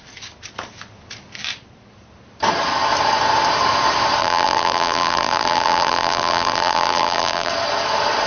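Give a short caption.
A few light clicks.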